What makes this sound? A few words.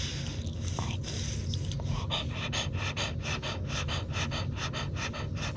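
dog breathing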